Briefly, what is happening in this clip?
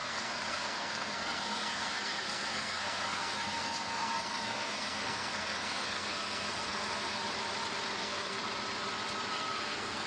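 BNSF diesel locomotives leading a freight train passing close by: engines running and wheels on rail in a steady loud noise that grows slowly louder, with a faint high whine.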